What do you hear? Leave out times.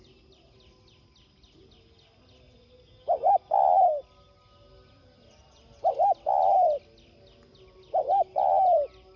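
Spotted dove cooing.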